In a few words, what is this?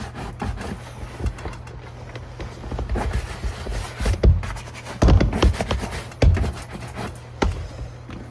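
shoe brush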